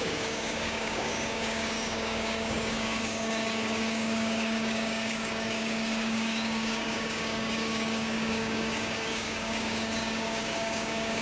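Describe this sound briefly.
Horizontal waste-paper baler running: a steady machine hum with a few held tones over a broad mechanical noise.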